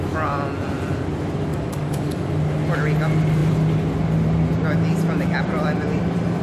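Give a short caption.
City bus engine running with a steady low drone, heard from inside the passenger cabin while the bus is under way.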